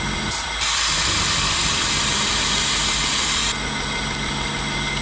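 Bridgeport milling machine running with a steady hum. About a second in, a loud hiss starts abruptly and lasts about three seconds before cutting off.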